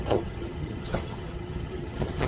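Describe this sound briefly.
Hands unwrapping and opening a sealed trading-card box: irregular clicks, taps and crinkles of cardboard and plastic shrink-wrap being handled, over a low steady hum.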